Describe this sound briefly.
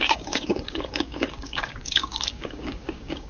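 A person chewing and biting enoki mushrooms in spicy chilli sauce, close to the microphone: a steady, dense run of crunches and mouth clicks.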